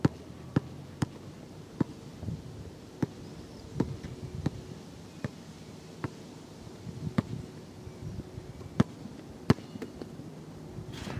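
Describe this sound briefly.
A basketball bouncing on the court, single sharp thuds at uneven intervals.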